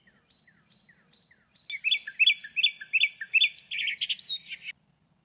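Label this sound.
bird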